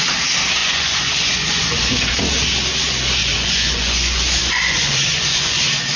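Wooden wardrobe doors being pulled open by hand, with soft rubbing and handling sounds and a sharp click about four and a half seconds in, over a steady hiss.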